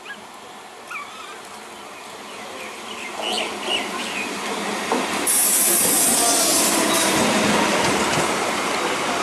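Electric multiple-unit commuter train arriving at a station platform. It is faint at first and grows into steady running and wheel noise as it draws level. About halfway through a loud, high hiss sets in suddenly and lasts a second or two.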